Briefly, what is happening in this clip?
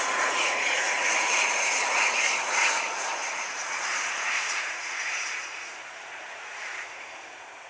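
ATR 72 twin-turboprop airliner on final approach, its engine and propeller drone growing steadily louder as it nears.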